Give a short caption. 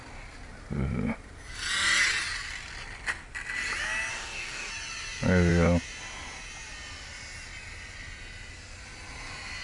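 Electric motor and propeller of a FlyZone PlayMate micro RC airplane whining as it flies, the pitch rising and falling in arcs as the plane circles past.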